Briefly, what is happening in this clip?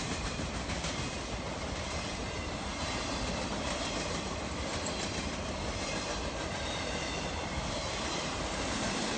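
Freight train of boxcars and autorack car carriers rolling past close by: steel wheels rumbling and clacking steadily over the rail joints.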